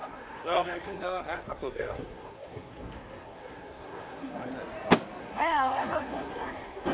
三重果菜市場, Sanchong Dist., New Taipei City - Fruits and vegetables wholesale market
Fruits and vegetables wholesale market, Traffic Sound
Sony Hi-MD MZ-RH1 +Sony ECM-MS907